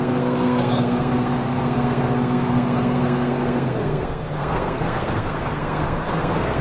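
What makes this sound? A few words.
skidder engine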